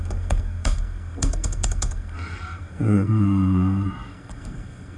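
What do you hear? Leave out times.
Computer keyboard typing: scattered, irregular keystroke clicks as terminal commands and a password are entered.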